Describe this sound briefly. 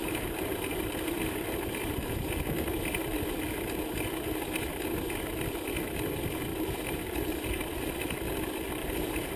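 Steady wind and rolling noise of a moving bicycle ride.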